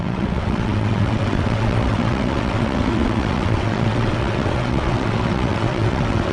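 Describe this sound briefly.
Mid-1970s EXL seven-bladed box fan started from off straight to high.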